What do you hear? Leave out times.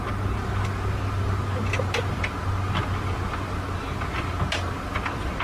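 Plastic hand-cranked circular knitting machine being turned, its needles and carriage giving scattered light clicks.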